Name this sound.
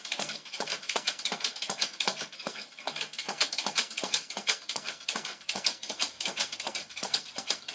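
hand strikes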